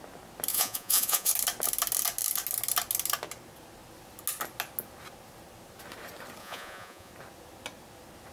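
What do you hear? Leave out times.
Yashica Mat 124G twin-lens reflex camera being worked by hand.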